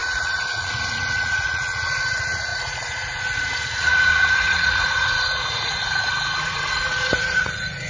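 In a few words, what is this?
electric motor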